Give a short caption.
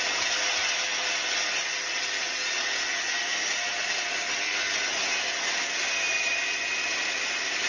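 Boshun BSAG100BL cordless brushless angle grinder cutting a rusty steel plate with an abrasive cut-off disc: a steady high motor whine over the grinding of the disc in the metal.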